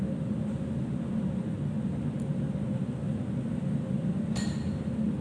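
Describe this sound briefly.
Steady low drone of a ship's machinery and ventilation.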